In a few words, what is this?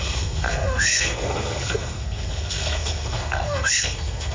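bird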